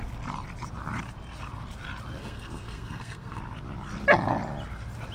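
Puppies making small yips while they play tug-of-war over a rope toy. About four seconds in, one loud yelp falls in pitch.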